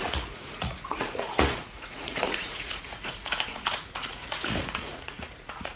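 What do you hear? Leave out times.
Calf nursing from a milk bottle's rubber nipple: faint irregular sucking and slurping, with a few soft knocks against the bottle.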